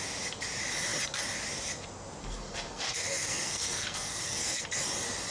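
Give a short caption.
Rust-Oleum aerosol spray paint can hissing in repeated passes, worked through a clip-on trigger handle.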